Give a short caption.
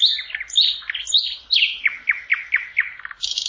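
Nightingale singing close by.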